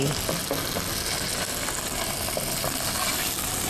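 A salmon fillet sizzling in hot vegetable oil in a frying pan, just laid in: a steady hiss with a few small pops.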